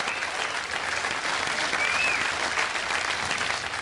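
Comedy club audience applauding steadily, with a brief high call that rises and falls about two seconds in.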